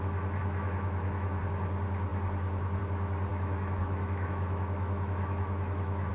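A steady low hum with a few even higher overtones that does not change at all.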